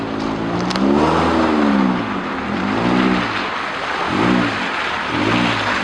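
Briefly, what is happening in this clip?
Subaru Forester's flat-four engine revving up and down in repeated short surges as it drives through a rocky trail, with its tyres splashing through muddy puddles and churning over gravel.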